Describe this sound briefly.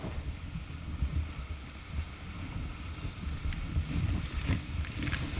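Whitewater rapids rushing with an even hiss.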